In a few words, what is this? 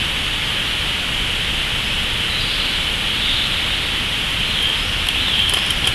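squirrel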